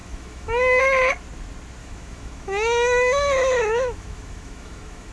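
Domestic cat meowing twice: a short meow about a second in, then a longer meow that rises and falls in pitch.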